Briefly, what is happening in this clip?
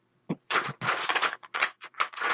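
Makeup products and their plastic cases clattering and rattling as they are rummaged through and sorted in a storage drawer, in many short bursts with brief pauses between.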